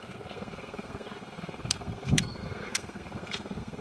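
Low, uneven rumble of wind buffeting the camera microphone, with a few sharp clicks and a thump about halfway through.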